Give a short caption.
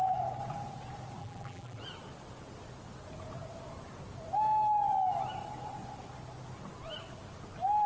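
Owl hooting.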